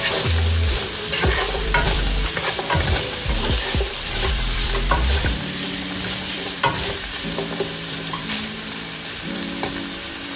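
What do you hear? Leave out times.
Sliced onion and diced vegetables sizzling in oil in a nonstick frying pan, stirred with a wooden spoon, with a few sharp knocks scattered through.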